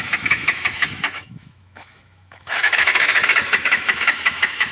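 Electric starter of a Bajaj Pulsar NS125 BS6 cranking its single-cylinder engine with a fast, even chatter. It stops about a second in, then cranks again from about two and a half seconds in, and the engine never fires. This is the model's known self-start fault: the starter turns the engine over but it won't start.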